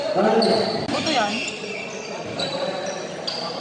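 A basketball bouncing on an indoor gym court, with voices and short high squeaks echoing in a large hall.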